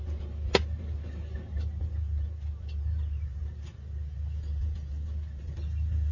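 Steady low rumble of an idling safari vehicle engine, with one sharp click about half a second in.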